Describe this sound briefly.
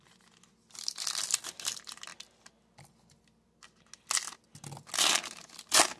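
Foil wrapper of a Bowman football trading card pack being torn open and crinkled by hand.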